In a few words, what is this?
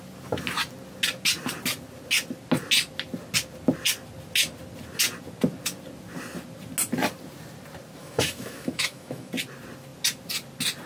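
spoon on pan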